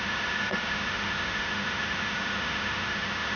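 Computer fan running with a steady hiss and hum, and one short click about half a second in.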